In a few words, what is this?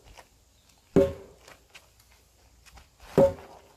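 training sword strike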